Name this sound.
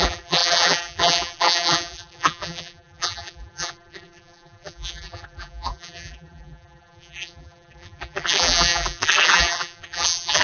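slime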